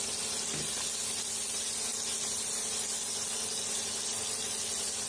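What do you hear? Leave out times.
Hot oil sizzling as flour-battered snapper fillet pieces deep-fry in a pan, a steady high hiss over a steady low hum.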